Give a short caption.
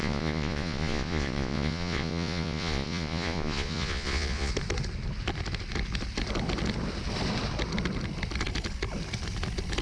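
Mountain bike riding fast down a rocky, leaf-covered trail, heard from a helmet camera: wind buffeting the microphone over a dense clatter of knocks from the tyres and bike on rocks and roots.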